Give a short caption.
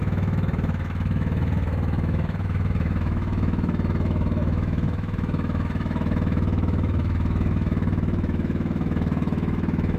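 Engine of a motorized outrigger boat (bangka) running steadily under way, a constant low drone.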